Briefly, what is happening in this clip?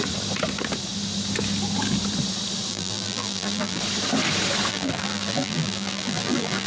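Gray water trickling and running through a corrugated RV sewer hose into a portable tote tank as the hose is lifted, with scattered small knocks from the hose being handled. A steady chirring of insects and a low steady hum sit underneath.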